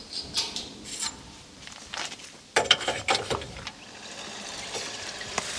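Fuel running from an overhead farm fuel tank through a hose and nozzle into a ute's tank, a faint steady flow, with a few knocks about two and a half seconds in.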